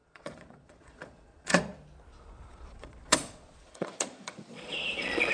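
ITT radio cassette recorder being loaded and started: a series of sharp plastic clicks and clunks as the cassette goes in and the piano-style START key is pressed down, with the loudest clunks a little under two seconds and about three seconds in. Near the end the tape starts playing and its sound comes in.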